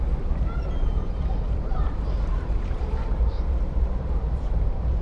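Outdoor ambience: a steady low rumble, with scattered short chirping calls faintly above it.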